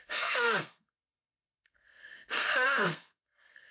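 A woman sneezing twice into a cloth held over her nose, about half a second in and again about three seconds in. Each sneeze has a short intake of breath before it and a voiced cry that falls in pitch.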